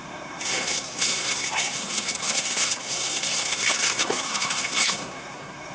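Hands crinkling and rustling paper wrapping as it is pulled off. The sound is a dense run of sharp crackles lasting several seconds, with the loudest crackle near the end.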